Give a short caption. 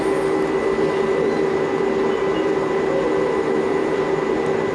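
Steady room hum with one constant tone, with a few faint ticks from a super glue bottle and bamboo pieces being handled.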